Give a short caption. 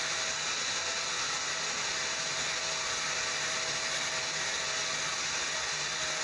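Electric angle grinder with an abrasive disc running continuously and grinding a weld bead down on thin steel square tubing: a steady high whine over the hiss of the disc on the metal.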